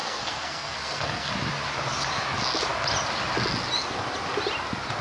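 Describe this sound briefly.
Swallows calling with short, high chirps scattered throughout, over a steady rush of wind noise on the microphone.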